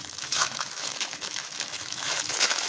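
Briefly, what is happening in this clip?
Crinkly plastic biscuit wrappers being crumpled and torn open by hand.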